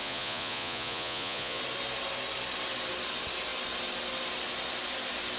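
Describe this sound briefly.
Parrot AR.Drone quadcopter hovering in place.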